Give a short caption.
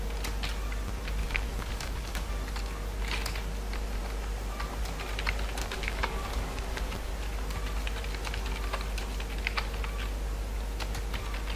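Typing on a computer keyboard: a continuous run of quick, irregular key clicks over a steady low hum.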